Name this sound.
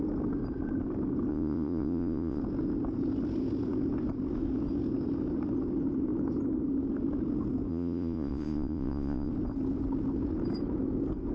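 bicycle riding noise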